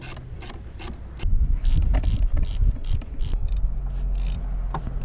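Hand ratchet with a spline bit clicking in quick strokes as the fuel rail bolts are undone. A heavy low rumble runs through the middle.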